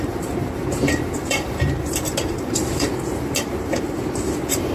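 Stainless steel mixing bowl clinking as a hand works dry bread crumbs, milk powder and sugar together in it: irregular sharp clinks against the steel, the loudest about one and a half seconds in and again about three and a half seconds in.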